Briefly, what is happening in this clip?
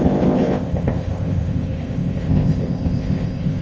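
Suburban passenger train running, heard from inside the carriage: a steady low rumble of wheels on rails that swells and eases several times, with a few sharp clicks.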